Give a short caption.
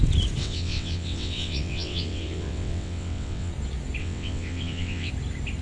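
Rural outdoor ambience.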